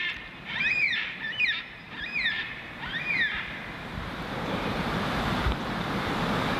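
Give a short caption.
Wind and lapping water.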